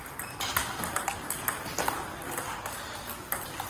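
Table tennis rally: a celluloid-type ping-pong ball clicking sharply off bats and table, the hits coming irregularly, several close together in places.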